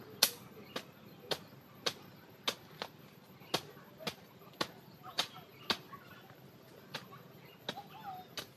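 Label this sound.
strikes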